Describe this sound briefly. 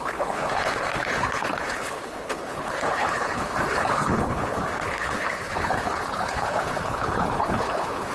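Wind and sea water at the shore or boat side.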